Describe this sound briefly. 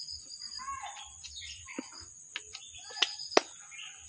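Birds chirping and calling, over a steady high insect buzz. A few sharp clicks cut through.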